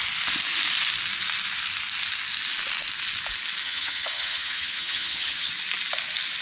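Food sizzling on a grill plate over campfire coals: a steady hiss with occasional small pops and crackles.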